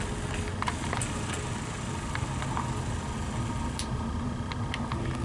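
Small metal clicks from a spinning-disc aquarium keychain being turned in the fingers: a few sharp ticks scattered over faint room tone, the sharpest about three and a half seconds in.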